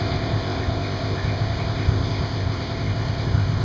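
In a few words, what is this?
motor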